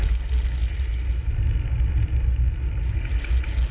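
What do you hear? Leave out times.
Steady low rumble of wind buffeting a handlebar-mounted camera's microphone on a road bike rolling at speed.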